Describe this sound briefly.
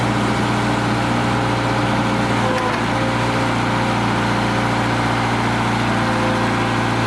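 Excavator engine running steadily at an even pitch while its bucket digs a trench in turf.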